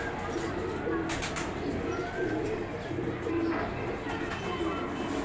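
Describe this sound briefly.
Domestic pigeons cooing repeatedly in low, wavering calls.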